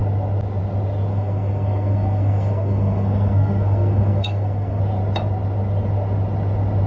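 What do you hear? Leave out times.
Kitchen utensil sounds: a spoon and spatula clinking and scraping against a glass bowl and pots, with a couple of louder knocks early on and scattered light clicks, over a steady low hum.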